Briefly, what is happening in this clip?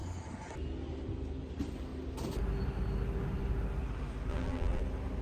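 Double-decker bus heard from inside.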